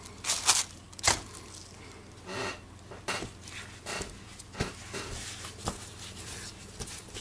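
Light handling noises from a brass clock movement plate: scattered small clicks as it is set down on a plastic tub, and brief rustling as oil is wiped off it with a cloth.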